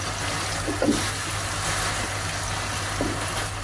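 Minced-meat and pepper filling simmering wet in a frying pan with a steady soft sizzle, the tomato liquid still cooking off. A wooden spoon stirs and scrapes the pan about a second in and again near three seconds.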